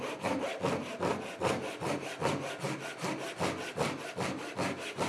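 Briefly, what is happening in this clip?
Gyokucho kataba, a Japanese pull saw, crosscutting hard maple with quick, steady back-and-forth strokes; the teeth cut on the pull stroke.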